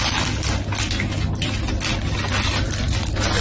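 Snack wrapper crinkled in the hands: a scatter of faint, irregular crackles.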